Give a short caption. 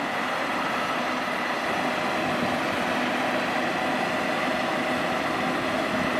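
Maxxi Bimo 102L crawler rice combine harvester's engine running steadily.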